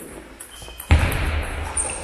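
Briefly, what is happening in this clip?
Table tennis ball clicking off the bats and the table during a rally.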